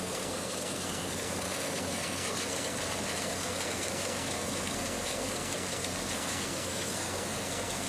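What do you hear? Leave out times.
Apple washing and grading line running: a potato grader with spiral rollers and conveyor belts gives a steady machinery hum under the continuous noise of apples rolling and tumbling along the rollers and belt.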